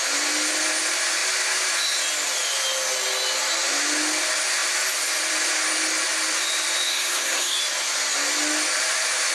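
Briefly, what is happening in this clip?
Table saw running and cutting slots into a pine board held upright in a tenoning jig, with the blade's pitch dipping and recovering as it takes the load of the cut.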